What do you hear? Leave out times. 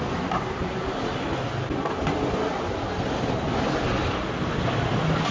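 Steady street traffic noise from passing cars and vans, with a few sharp clicks and knocks from plastic chairs and glassware being handled at an outdoor table.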